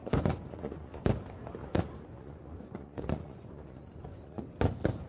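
Aerial fireworks shells bursting in a string of sharp bangs, about eight of them, some coming in quick pairs, spaced roughly a second apart.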